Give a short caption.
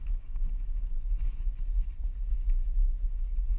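Wind rumbling on the microphone as a 1970s BSA Javelin racing bicycle rolls over block paving, with irregular clicks and rattles from the bike jolting over the paving joints.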